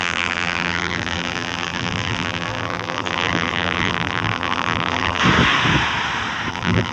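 Steady rushing traffic and road noise while travelling along a city street, with wind buffeting the microphone in low thumps from about halfway in.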